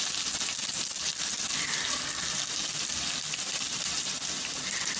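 Fennel and cumin seeds sizzling in a spoonful of hot oil in a frying pan: a dense, fine crackle that slowly gets softer.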